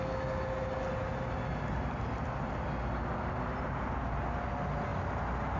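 Phase 3 F-16 electric ducted-fan RC jet with a five-blade fan flying at a distance: a faint whine that slowly falls in pitch, then rises and falls again about four and a half seconds in, over a steady low rumble that is the loudest sound.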